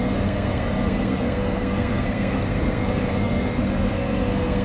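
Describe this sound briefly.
Railway station ambience.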